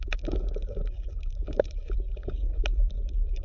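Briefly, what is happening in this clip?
Underwater ambience: bubbling and gurgling water with a steady low rumble and many small irregular pops.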